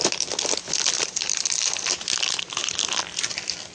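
Crunchy slime with foam beads being squeezed and worked by hand, giving a dense run of irregular crackles and pops.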